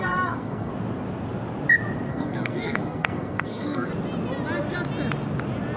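Distant shouting from players and spectators at a rugby match, with a single short, sharp whistle blast about one and a half seconds in, the loudest sound. A few sharp knocks follow over the next second or so.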